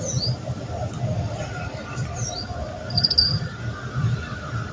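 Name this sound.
bird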